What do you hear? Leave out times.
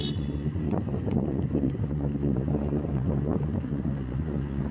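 Crawler crane's diesel engine running as it hoists a precast concrete bridge girder, with wind gusting on the microphone and indistinct voices.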